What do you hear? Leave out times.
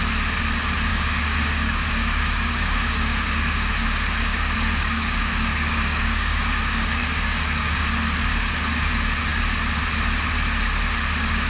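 Light aircraft's piston engine and propeller running steadily in flight, heard from inside the cabin as a constant loud low hum under an even rush of airflow hiss.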